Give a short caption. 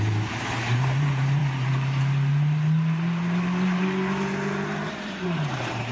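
Rally car's engine pulling away hard on a gravel stage.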